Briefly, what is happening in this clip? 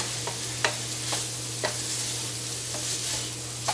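Seasoned ground beef sizzling in a pan while being stirred.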